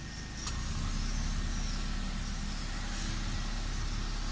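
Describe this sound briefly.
Perodua Bezza 1.3's four-cylinder petrol engine idling steadily, heard at the exhaust tailpipe.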